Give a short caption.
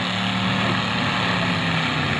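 Several demolition-derby car engines running and revving unevenly as the cars manoeuvre in the mud.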